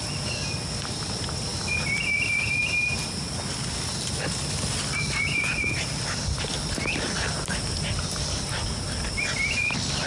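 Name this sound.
outdoor ambience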